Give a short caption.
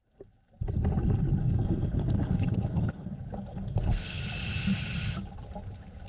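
A scuba diver breathing through a regulator underwater.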